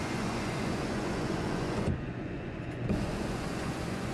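Electric motor of the panoramic sunroof's power sunshade whirring steadily as the shade slides along the roof track, with a small click about three seconds in.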